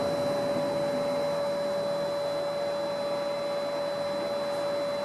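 A steady electrical hum: one constant mid-pitched tone with a fainter high tone over a soft hiss.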